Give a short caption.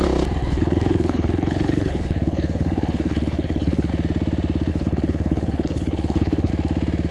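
Suzuki RMX450Z's single-cylinder four-stroke engine running as the bike is ridden slowly along a dirt track.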